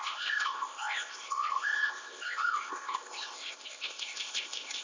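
Several birds chirping and calling together, a busy mix of short rising and falling notes and quick high chips, over a thin steady high-pitched tone.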